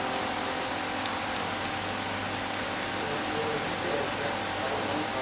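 Steady outdoor background hiss with a faint, even hum, and distant, indistinct voices from the field.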